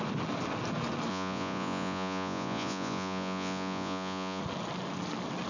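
A bicycle's tyres rolling along a path: a steady crackling noise with scattered small clicks, slowly growing quieter.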